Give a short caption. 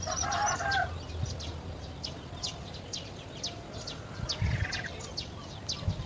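Outdoor birdsong background.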